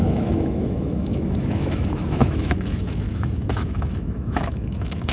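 Cardboard shoe box being handled: the lid lifts off with light scrapes and taps, and a short loud rustle comes near the end, over a steady low rumble.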